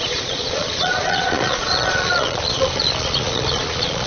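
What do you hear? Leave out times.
Ducklings peeping softly and continuously in quick high chirps, with a few lower calls now and then.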